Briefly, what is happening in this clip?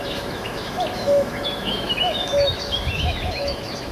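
Birds singing and chirping around a reedy lake, with many short calls overlapping.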